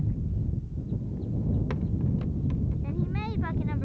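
Wind buffeting the camcorder microphone as a steady low rumble. A few light knocks about halfway through come from tennis balls bouncing on the pavement and buckets. Short bits of voice are heard at the start and near the end.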